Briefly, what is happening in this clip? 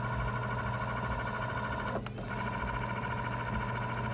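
Nakamichi 680ZX cassette deck fast-winding a tape: a steady motor and spooling whine with a light pulsing flutter.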